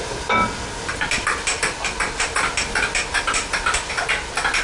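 Spoon stirring coconut milk powder into warm water in a cup, clicking against the cup in a rapid, even rhythm of about five or six clicks a second. A single louder knock comes about half a second in.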